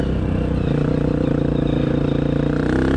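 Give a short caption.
Dirt bike engine running and accelerating.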